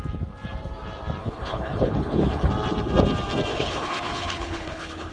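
TDR II radio-controlled speed model plane making a high-speed pass: its high whine comes in about half a second in, grows louder, then drops in pitch as it goes by about three and a half seconds in. Wind rumbles on the microphone throughout.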